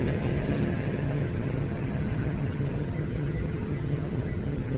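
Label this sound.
background rumble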